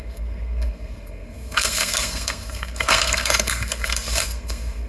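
Hands handling cheese slices and their packaging at a kitchen counter: a run of light clicks and crinkles through the middle, with one sharper click, over a low steady hum.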